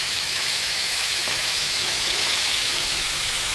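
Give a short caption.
Flour-dusted, seasoned bone-in chicken thighs sizzling in hot oil in a nonstick frying pan, a steady hiss that grows slightly louder as they brown.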